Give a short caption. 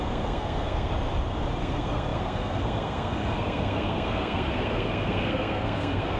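Jet airliner with rear-mounted engines at takeoff power on its takeoff roll, a steady loud rush with a deep rumble underneath.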